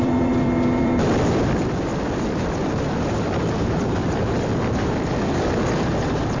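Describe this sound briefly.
Helicopter noise.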